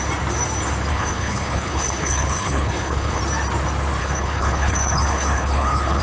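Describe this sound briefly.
Heavy diesel earthmoving machinery running.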